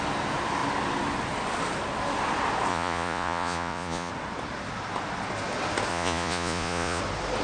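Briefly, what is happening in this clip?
Steady outdoor background noise, a low rumble and hiss like distant traffic.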